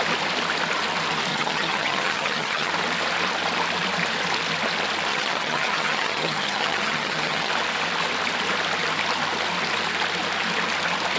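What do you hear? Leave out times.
Stream water pouring steadily over a low rock ledge into a pool: a small cascade's even rush.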